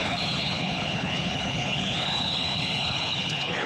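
Football stadium crowd making a steady din with whistling. Near the end the crowd suddenly bursts into a loud roar as a penalty goes in.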